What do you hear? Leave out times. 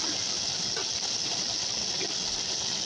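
Leafy greens and vegetables sizzling and simmering in a wok, a steady hiss.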